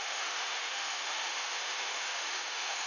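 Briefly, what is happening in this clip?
LSWR M7 class 0-4-4 tank steam locomotive blowing off steam through its safety valves while standing: a loud, steady hiss. The sign that the boiler is at full working pressure.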